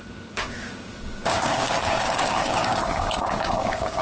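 Stockpot of vegetable-scrap broth boiling: a steady bubbling with small pops that begins about one and a half seconds in.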